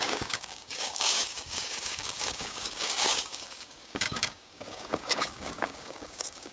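Plastic packing wrap crinkling and rustling in irregular bursts as it is pulled out of a foam shipping box.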